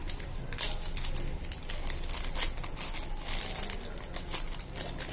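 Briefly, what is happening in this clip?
Small clear zip-lock plastic bag crinkling and crackling as it is handled and pulled open.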